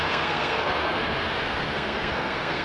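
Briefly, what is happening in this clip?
Boeing 737-800 airliner's CFM56-7B turbofan engines at takeoff thrust as it rolls down the runway, lifts off and climbs away.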